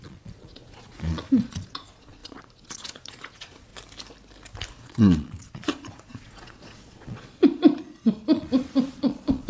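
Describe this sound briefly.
Close-miked chewing and wet mouth smacking of people eating soft food (mashed beans with bread and fried plantain).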